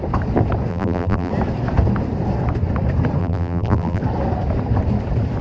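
Pedal boat under way on a lake: a steady low rumble of wind on the microphone, with small scattered knocks and splashes from the paddle boat moving through the water.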